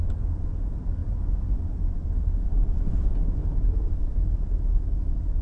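Low, steady rumble of a car's engine and tyres, heard from its own dashcam as it drives slowly along a highway.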